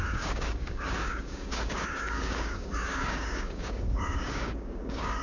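A bird calling about five times, short calls roughly a second apart, over footsteps crunching in snow and a low wind rumble on the microphone.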